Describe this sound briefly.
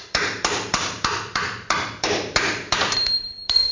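Steel bolt being hammered through the Volvo V70's front lower control arm bushing and mounting bracket.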